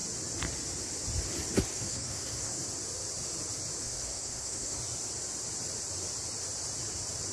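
Steady high-pitched drone of insects in a forest, unchanging throughout, with a couple of soft knocks about a half and one and a half seconds in.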